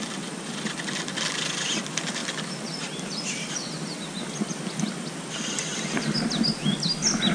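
A bird chirping in short, high calls over a low outdoor background hiss, the calls coming mostly in the second half.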